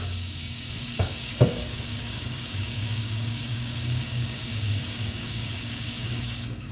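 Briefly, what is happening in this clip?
Tap water running into a cooking pot to fill it.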